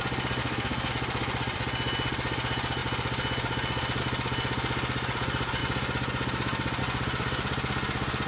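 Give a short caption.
Woodland Mills HM126 bandsaw mill cutting a maple log, its 9.5 hp Kohler single-cylinder engine running steadily under a loud hiss from the band blade in the wood.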